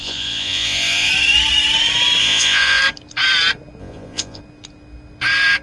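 Aiwa HD-S200 DAT recorder's tape mechanism winding the tape, a whine that rises steadily in pitch for about three seconds, followed by four short bursts of sound of about half a second each.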